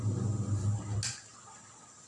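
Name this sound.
hum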